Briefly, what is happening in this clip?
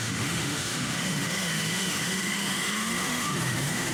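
Several classic two-stroke enduro motorcycles climbing a steep, muddy hill, their engines revving up and down over and over as the riders fight for grip.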